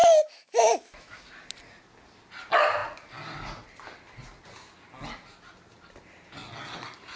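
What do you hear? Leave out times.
Dogs barking and growling at play as they chase a balloon.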